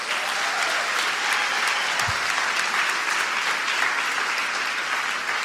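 A congregation of a few dozen people clapping steadily together, easing off slightly near the end.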